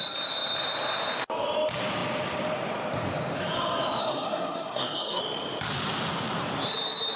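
Sound of an indoor volleyball match in a sports hall: a steady wash of crowd and player voices with ball and court noise, and several high whistle-like tones lasting about a second each, one at the start, two in the middle and one near the end.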